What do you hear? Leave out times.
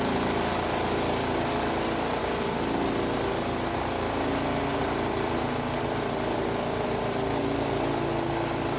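Twin-tub portable washer's spin dryer: a click as the lid shuts.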